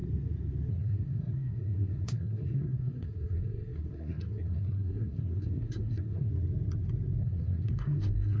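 Low, steady rumble of a tour bus driving, heard from inside the passenger cabin, growing a little louder in the second half, with a few faint clicks and rattles.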